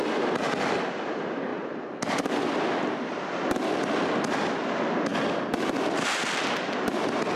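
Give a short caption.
Aerial firework shells bursting in rapid succession, their bangs running together into a loud, unbroken barrage.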